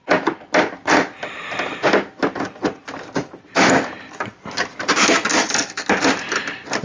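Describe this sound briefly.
Clicks, snaps and scrapes of thin plastic from a Canon Pixma MG2520 printer's top frame around the scanner glass being pried and worked loose by hand.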